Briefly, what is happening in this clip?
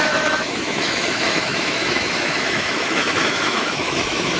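Woodworking power tool running and cutting hardwood, a steady hiss of cutting over a motor whine.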